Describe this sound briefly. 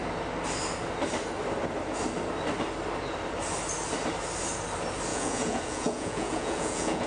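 KiHa 220 series single-car diesel railcar running along the line, heard from the front cab: a steady diesel engine hum under the rolling noise, with wheels clicking over the rail joints and squealing at times on the curves.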